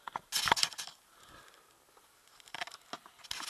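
Handling noise of a small handheld camera: clicks, knocks and rubbing against the microphone. The loudest bunch comes about half a second in, then quieter scraping, and a second cluster of clicks near the end.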